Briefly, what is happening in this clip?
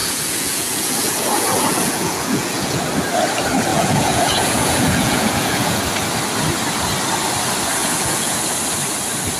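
Sea waves breaking on a pebble beach: a steady rush of surf.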